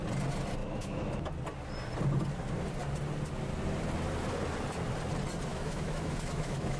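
4WD engine running steadily while driving through mud and shallow water, with water and mud spattering against the body and windscreen in scattered clicks.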